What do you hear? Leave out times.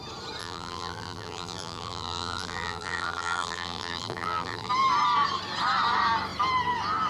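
A flock of greylag geese honking, many calls overlapping.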